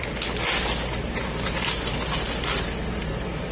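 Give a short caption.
Plastic zip-seal bag crinkling and rustling as it is handled, with a few sharp crackles.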